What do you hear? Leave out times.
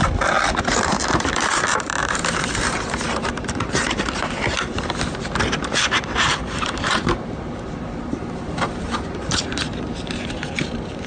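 A clear plastic blister pack of a Mattel Disney Pixar Cars toy being worked open by hand: crinkling, cracking and tearing plastic and card, with many sharp clicks and scrapes.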